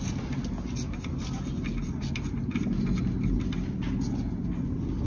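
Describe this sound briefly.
Hands working a silicone air hose onto the nozzle of a laser air-assist pump.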